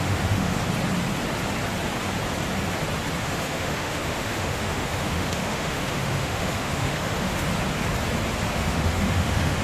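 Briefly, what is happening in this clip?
Heavy rain falling steadily on wet ground, puddles and leaves, an even hiss with a few separate drop ticks.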